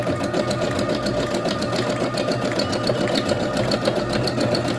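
Domestic electric sewing machine stitching a narrow zigzag over yarn couched onto a thick layered textile panel: a steady, fast, even run of needle strokes.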